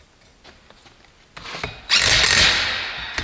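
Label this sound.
drill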